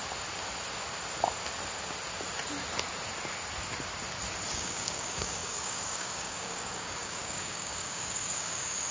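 Steady high-pitched drone of an insect chorus, with a few faint ticks and one brief sharper sound about one and a half seconds in.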